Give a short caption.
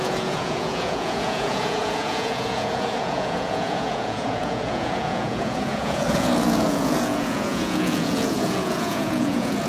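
Super late model stock cars' V8 engines running laps on the oval, several at once.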